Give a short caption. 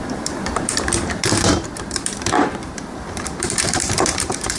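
Parts of a Transformers Masterpiece Optimus Prime action figure clicking and snapping as the forearm panels and hands are worked by hand.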